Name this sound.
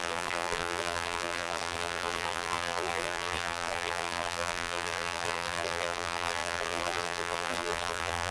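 rain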